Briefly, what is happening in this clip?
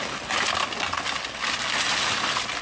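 A large plastic tarp crinkling and rustling as it is pulled and flapped, with louder surges a few times.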